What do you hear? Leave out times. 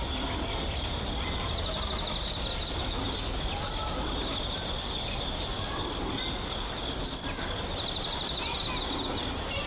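Outdoor natural ambience.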